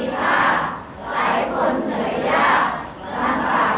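A large crowd of voices chanting together in unison, in regular swells about a second apart with short dips between them.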